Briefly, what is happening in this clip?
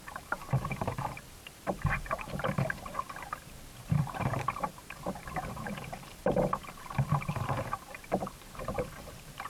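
Kayak paddle strokes.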